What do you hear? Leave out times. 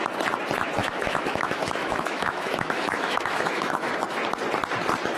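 Audience applauding.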